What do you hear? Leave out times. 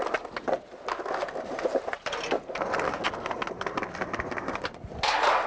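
Skateboard wheels rolling on concrete, with the rumble swelling and fading as the board passes close, and a few sharp clacks of the board hitting the ground along the way.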